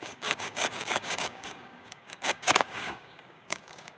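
Dry bamboo leaf litter and twigs crackling and rustling in short, irregular bursts as a hand reaches in and grips a young bamboo shoot to pick it.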